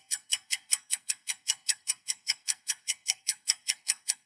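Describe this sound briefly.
Steady, rapid ticking.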